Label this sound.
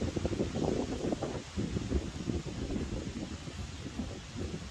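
wind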